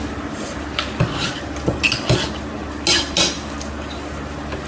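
Spoon and fork clicking and scraping against a bowl while eating, with several light clinks in the first three and a half seconds. The loudest two come about three seconds in.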